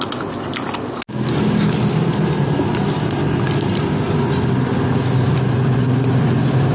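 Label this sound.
spoon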